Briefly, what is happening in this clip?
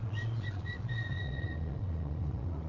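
Quad bike (ATV) engine running steadily as it rolls along.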